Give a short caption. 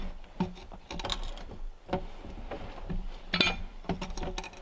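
A steel-hooked Logox peavey biting into and levering a log, with irregular knocks, clinks and scrapes of metal on wood.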